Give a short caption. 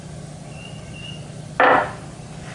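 A light click.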